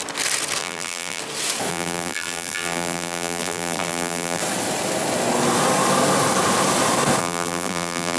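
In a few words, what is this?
frying oil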